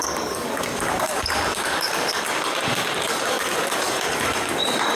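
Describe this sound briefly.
Table tennis balls clicking off bats and tables, with several games going on at once: irregular sharp clicks.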